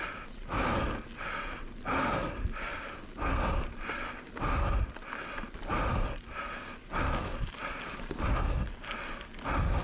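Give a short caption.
A mountain bike being ridden on a dirt trail.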